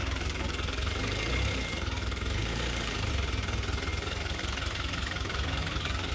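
Mud-covered off-road 4x4's engine running steadily at idle, a continuous low rumble.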